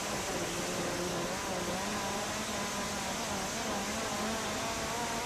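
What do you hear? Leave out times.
Gaerte 166 ci inline racing engine of a midget race car at full throttle, heard from the cockpit.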